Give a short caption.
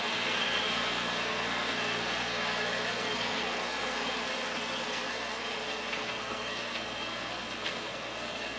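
Farmall 1206 tractor's turbocharged six-cylinder diesel running steadily while pulling an International hay rake.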